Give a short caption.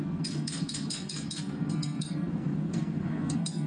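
Glass furnace's fire running with a loud, steady low rush. Scattered sharp clicks and taps sound over it.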